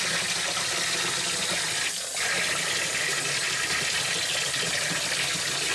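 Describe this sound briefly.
Tap running hard into a plastic utility sink, the stream splashing onto a plastic pet food bowl as it is scrubbed under the water. A few light knocks come as the bowl is handled.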